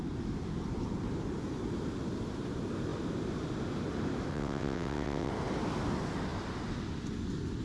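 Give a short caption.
Wind buffeting the microphone over the steady rush of surf.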